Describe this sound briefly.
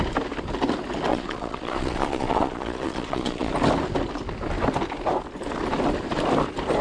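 Electric mountain bike riding a rough dirt and rock trail. The tyres crunch over stones and the bike rattles and knocks over bumps without pause.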